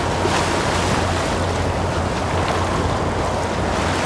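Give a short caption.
Wind buffeting the microphone over the steady wash of waves and surf at an ocean inlet, with a heavy low rumble and brief surges now and then.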